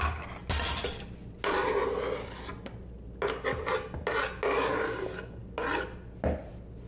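Chef's knife scraping diced tomatoes off a tilted wooden cutting board into a plastic mixing bowl: several scraping strokes of up to about a second each, with a couple of sharp knocks of knife or board.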